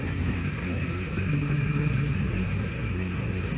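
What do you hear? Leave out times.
Truck engine running steadily under load as a Ford F-350 pickup pulls on a chain to drag a stuck semi tractor.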